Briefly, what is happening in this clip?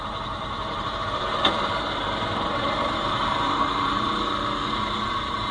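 Engine of a side-by-side utility vehicle running as it drives away, heard through a TV speaker.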